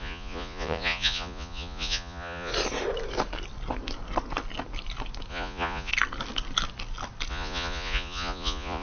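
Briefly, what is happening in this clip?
Close-miked eating sounds: a person chewing and smacking on sea snail meat, with many small clicks and crackles of the shells being handled and pulled apart.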